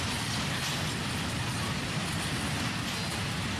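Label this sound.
freight train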